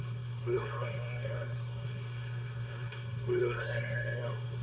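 A black cat meowing twice, each meow about a second long, rising in pitch then levelling off and falling away, over a steady low hum.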